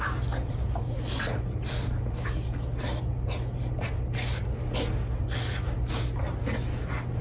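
Two Rottweilers chewing and mouthing a pink rubber toy between them: irregular wet chewing and licking sounds with breaths through the nose, about two or three a second, over a steady low hum.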